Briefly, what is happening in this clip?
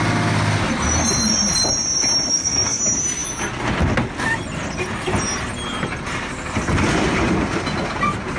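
Peterbilt 520 garbage truck with a Labrie Automizer side-loading arm at work: the engine runs and revs, rising in pitch as the truck pulls ahead.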